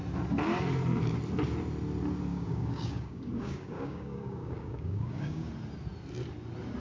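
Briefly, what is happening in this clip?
Car engine revving.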